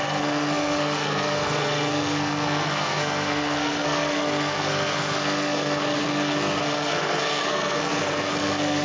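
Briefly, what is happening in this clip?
FBST-220 milling-and-sawing line for small-diameter logs running: a steady, loud machine drone with a constant hum.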